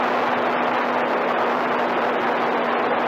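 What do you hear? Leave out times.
Flyzone Switch RC airplane heard from its onboard camera in flight: the electric motor and propeller whine at a steady pitch under loud wind rush.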